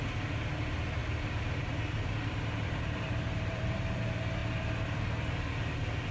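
Caterpillar 966G wheel loader's diesel engine running steadily as the machine drives along, heard from inside the cab.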